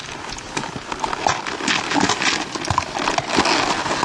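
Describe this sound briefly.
Shod hooves of a gaited Tennessee Walking Horse clip-clopping on hard road and gravel under a rider, a quick, even run of hoofbeats.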